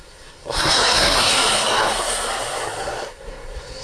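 A woman's long audible exhale, a breathy rush lasting about two and a half seconds. It starts about a second in, loudest at the start and trailing off. She is breathing out as she lowers from arms overhead into a forward fold.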